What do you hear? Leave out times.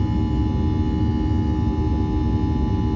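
Boeing 737-700's CFM56-7B turbofan engines running at takeoff thrust, heard from the cabin over the wing, during the takeoff run, liftoff and initial climb. A steady, loud rumble with several steady high fan tones above it.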